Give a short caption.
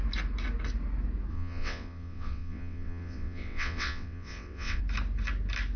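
Small screwdriver working the screws that hold a laptop hard drive in its bay: a string of irregular light clicks and ticks of metal tip on screw heads and handling of the drive, over a faint low hum.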